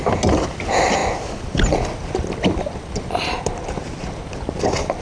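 Scattered knocks, clicks and rustling as tackle bags, boxes and a cooler are shifted about in the bottom of a metal fishing boat.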